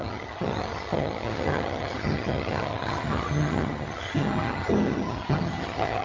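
Several 2wd electric radio-controlled racing cars running on an indoor carpet track, their motors whining up and down in pitch over a steady hiss of wheels on the carpet. Irregular knocks and clatters break in, several close together in the second half.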